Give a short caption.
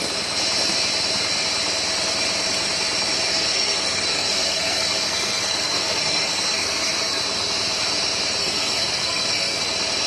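FTPE-1200 bubble film machine running steadily: a continuous mechanical hum and hiss with a steady high whine.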